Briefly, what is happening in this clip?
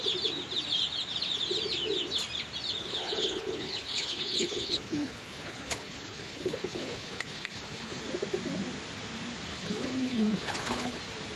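A brood of chicks peeping rapidly and continuously, with a hen's repeated low clucks underneath.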